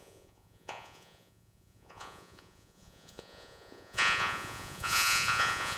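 Aluminium solar-panel mounting frame being worked by hand: a few faint clicks as a bracket bolt is tightened, then louder metal clinking and scraping from about four seconds in as the frame is handled.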